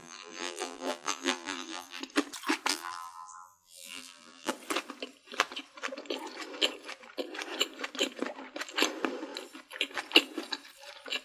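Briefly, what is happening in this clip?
A person chewing food up close to the microphone.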